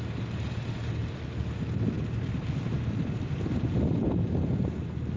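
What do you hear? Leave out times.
Motorboat engine running steadily as a low hum, with water splashing along the hull and wind buffeting the microphone.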